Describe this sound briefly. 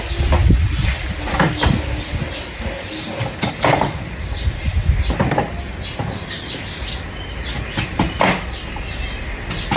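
A kitchen knife cutting through a beetroot and knocking on a wooden cutting board.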